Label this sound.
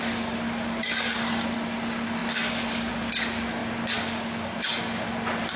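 stirring pan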